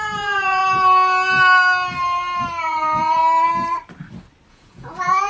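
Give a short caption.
A cat yowling.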